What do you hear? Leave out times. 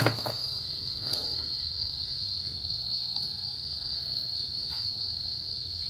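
Handling noise of a small Tanaka chainsaw being turned over on cardboard.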